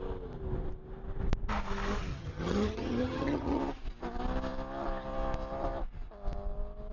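Cars accelerating hard away one after another, engines revving. The pitch climbs through each gear and drops back at the changes, three times.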